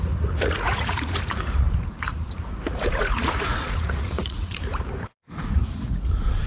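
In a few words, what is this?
kayak paddle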